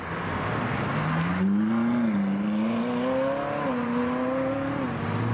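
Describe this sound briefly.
A string of supercars, among them a Lamborghini Aventador, a C7 Corvette Z06 and a Ferrari 458, accelerating hard past one after another. Each engine note climbs in pitch, drops at a quick upshift and climbs again.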